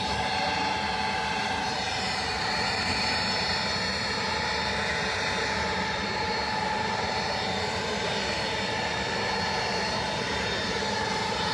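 Jet engines of an Ilyushin Il-76 four-engine military transport taxiing: a steady whine over a low rumble, swelling a little about three seconds in.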